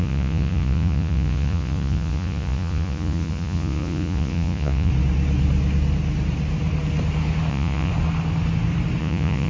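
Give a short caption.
Car engine and road noise heard from inside the cabin: a steady low rumble with a low hum.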